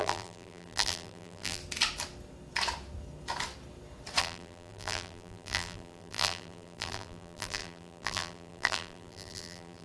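Hand pepper mill grinding black peppercorns: a crunching click with each twist, repeating evenly about one and a half times a second.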